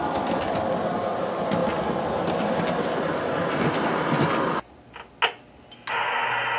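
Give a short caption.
Model CTA 'L' train running on layout track: a small electric motor whirring, with scattered clicks of the wheels over rail joints and switches.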